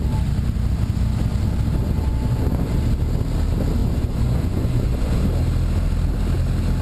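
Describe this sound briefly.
Motorcycle riding on a road, heard from the bike itself.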